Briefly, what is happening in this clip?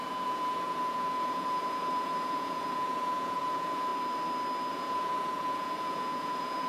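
A steady 1 kHz single test tone, the audio driving the IC-7300 transmitter on single sideband into the tube amplifier, over an even background hiss.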